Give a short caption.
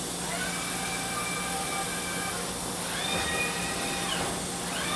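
Amada Wasino TS126 CNC surface grinder running, its table traversing back and forth.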